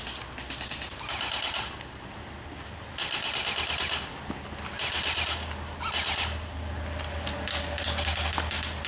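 Airsoft rifles firing a string of short full-auto bursts: a rapid clatter of shots, several bursts with brief gaps between them, some louder and nearer than others.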